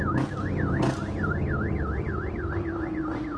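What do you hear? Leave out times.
Scania V8 truck engine running, heard from inside the cab, under a fast warbling siren-like alarm tone with regular sharp ticks.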